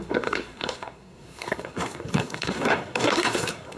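Paper gift bag rustling and crinkling, with small knocks of a plastic box being handled, as a present is taken out of the bag; the rustling is busiest a little past three seconds in.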